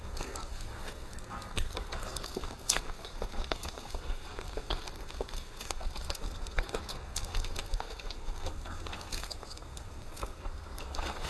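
Close-miked biting and chewing of a chocolate-shelled mousse cake: soft mouth sounds broken by many sharp little crackles of the chocolate coating, over a steady low rumble.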